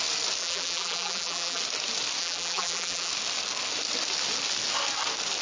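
Triangle dumplings deep-frying in hot oil: a steady, dense sizzle full of fine crackles.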